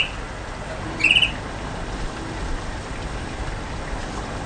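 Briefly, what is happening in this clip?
Caged canary chirping: a few short separate chirps over a steady hiss.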